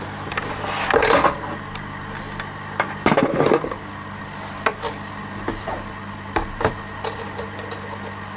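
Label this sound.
handling noise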